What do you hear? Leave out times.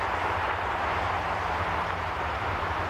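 Rolls-Royce Trent 1000 jet engines of a Boeing 787 Dreamliner running at taxi power as the aircraft turns onto the runway: a steady noise with a low hum underneath.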